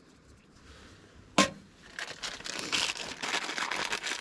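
A single sharp click about one and a half seconds in, then plastic packaging crinkling and rustling as it is handled to get the new fuel filter out.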